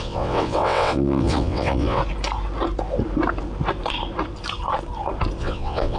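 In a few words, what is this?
ice eating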